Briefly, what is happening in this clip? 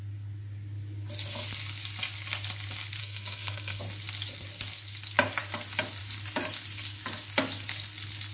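Hot oil sizzling in a nonstick frying pan.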